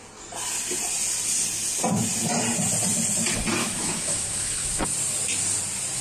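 A steady hiss that starts about half a second in, with several short knocks and thumps over it.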